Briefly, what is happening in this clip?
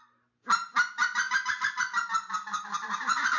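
Xciter Calls Weapons Grade Cadre specklebelly (white-fronted goose) call blown by mouth. It opens with a few short separate notes.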